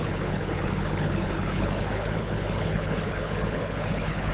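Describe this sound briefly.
Tractor diesel engine running steadily under load while driving a mounted corn picker through standing maize.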